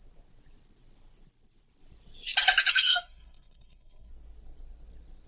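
Rufous hummingbird giving a brief, rapid buzzy chatter about halfway through. Under it runs a continuous, very high, thin whine, which breaks into fast pulses just after the chatter.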